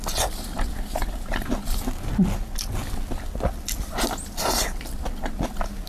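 Biting into and chewing a soft, sticky snow-skin mochi (xue mei niang) filled with cream and pineapple: irregular soft, wet mouth clicks and smacks.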